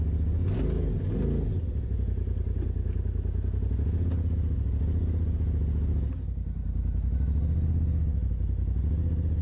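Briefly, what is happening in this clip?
Polaris RZR Turbo S's turbocharged twin-cylinder engine running as it drives along a dirt trail, heard from the cockpit.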